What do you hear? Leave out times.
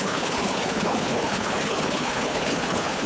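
Steady rushing of running water in a polar bear's pool, a rain-like hiss that holds at one level.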